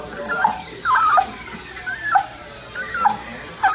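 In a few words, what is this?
dog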